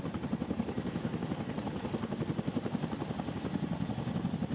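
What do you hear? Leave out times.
Boeing CH-47 Chinook tandem-rotor helicopter running with its rotors turning, the rapid rotor chop under a high, steady turbine whine.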